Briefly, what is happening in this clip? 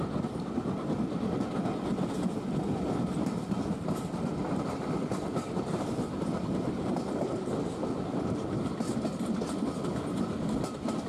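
Steam-hauled passenger train running, heard from inside a coach: a steady rumble of wheels on the rails with clickety-clack from the track, behind LMS Jubilee 4-6-0 no. 45596 Bahamas.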